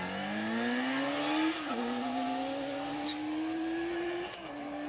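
Motorcycle accelerating hard, its engine note climbing steeply, then dropping and climbing again at two upshifts, about two seconds in and again near four and a half seconds.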